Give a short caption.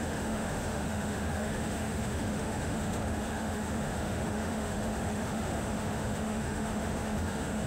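4YZ-6 corn combine harvester running, its engine and header drives making a loud, steady mechanical drone with a constant hum and a thin high whine over it.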